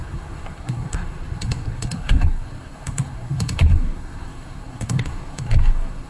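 Scattered computer keyboard and mouse clicks, with three dull low thumps about a second and a half apart standing out as the loudest sounds.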